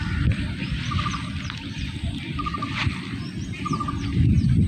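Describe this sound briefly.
Birds calling in open countryside.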